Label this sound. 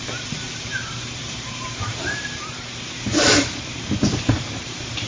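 snake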